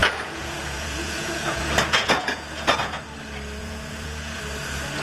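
John Deere forwarder's diesel engine running steadily while its crane lays a log onto the load. There is a sharp wooden knock just after the start and a cluster of knocks about two to three seconds in as the log strikes the logs on the bunk.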